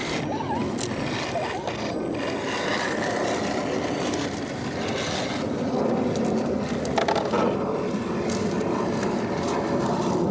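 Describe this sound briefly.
Radio-controlled scale rock crawlers climbing rocks: their small electric motors and geartrains run steadily while the tyres scrape and grind over the stone.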